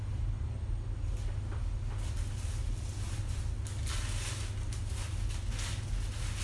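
Plastic packaging and paper rustling in many short scrapes and crinkles, starting about one and a half seconds in, as clothes are handled and packed. A steady low rumble runs underneath.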